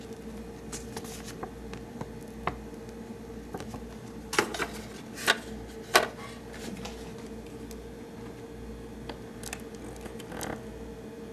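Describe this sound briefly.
Small clicks and rustles of hands handling parts.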